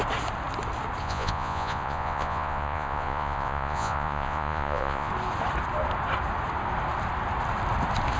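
Footsteps on grass and rustling handling noise from a hand-held camera being carried, over a steady low rumble of wind on the microphone, with a few soft clicks.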